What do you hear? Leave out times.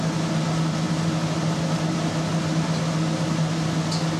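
Steady machine hum of kitchen ventilation, a low drone holding one pitch throughout.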